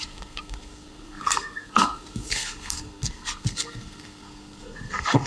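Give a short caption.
Spoon scraping and clinking in a bowl as slime ingredients are mixed.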